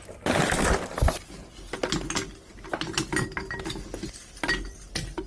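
Lumpwood charcoal rustling out of its paper sack, then many light clicks and knocks as lumps of charcoal are set around a crucible in the base of a small charcoal-fired melting furnace.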